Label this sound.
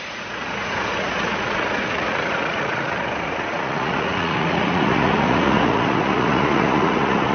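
truck engine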